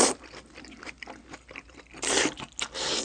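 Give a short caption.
Close-miked chewing of spicy beef small-intestine hot pot with noodles.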